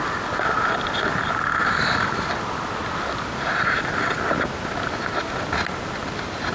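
Tyre noise of a car that has just driven past on the road, fading away over the first second or two. Then small scattered clicks of a fishing lure and its hooks being handled over an open plastic tackle box, the sharpest click about six seconds in.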